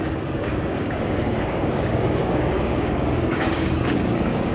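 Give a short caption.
Busy street ambience.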